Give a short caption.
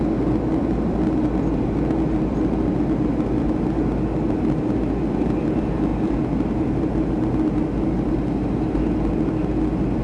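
Steady, unbroken low engine drone of a moving vehicle.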